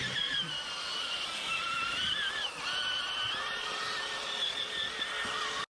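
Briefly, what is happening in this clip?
Electric drive motors and geared transmissions of RC rock-crawler trucks whining, the pitch wandering up and down with the throttle as they climb.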